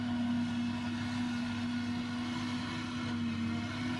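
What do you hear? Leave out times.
Claas Jaguar forage harvester running under load while chopping grass, a steady engine drone with a strong held whine from the chopping and blowing machinery, with the tractor pulling the trailer alongside.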